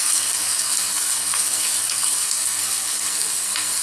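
Sliced onions sizzling faintly in hot oil in a stainless-steel pressure cooker while a plastic spatula stirs them, with a few light clicks through the steady hiss.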